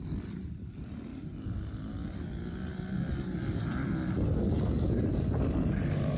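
Kawasaki KLX110 pit bikes, small four-stroke single-cylinder engines, revving as they race. The sound grows louder as a bike comes up close through a turn, with a step up about four seconds in.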